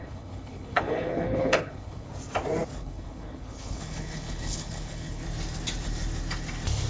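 A few sharp scissor snips as a bait strip is cut, in the first three seconds, over a boat engine running with a steady low hum that gets louder about seven seconds in.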